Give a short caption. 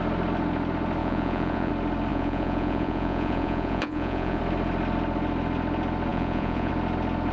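Subcompact tractor's diesel engine running steadily while the backhoe works.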